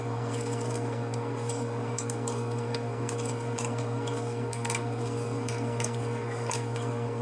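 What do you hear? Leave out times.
Steady low hum under a few faint, light taps and clicks from handling a small glass bowl while sprinkling shredded mozzarella onto scallop shells.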